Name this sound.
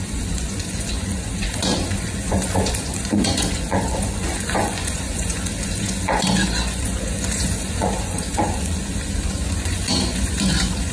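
frying onions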